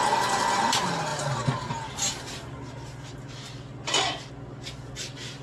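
Electric hot air popcorn popper whirring with its fan motor running; about half a second in it clicks off and the motor winds down, falling in pitch. It is followed by a few light knocks as the plastic popper is handled.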